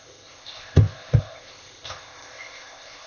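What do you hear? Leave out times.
Marinated pork tipped into a wok with a couple of sharp knocks.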